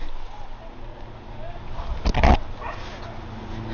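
One short, loud bark-like call about two and a half seconds in, over a steady low rumble from the handheld camera moving as the walker goes along.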